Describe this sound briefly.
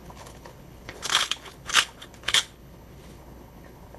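Cooking sounds around a stainless steel pot of egg soup.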